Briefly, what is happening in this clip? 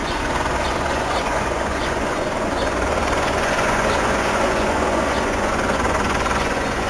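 Helicopter flying overhead, its rotor and engine making a steady drone.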